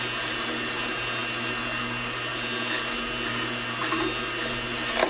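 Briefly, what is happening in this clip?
Kuvings commercial masticating slow juicer running steadily, its motor giving a constant hum while the slowly turning auger crushes carrots, kale and apple.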